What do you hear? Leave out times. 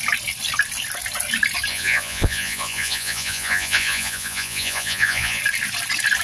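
Flour-battered tofu deep-frying in hot oil in a wok: a steady sizzle with fine crackling as the pieces are scooped out with a wire strainer.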